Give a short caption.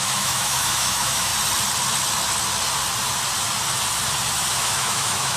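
Four turboprop engines of a ski-equipped LC-130 Hercules running as the aircraft rolls past and away across the snow: a steady propeller drone with a low hum under a broad hiss. It fades as the plane moves off.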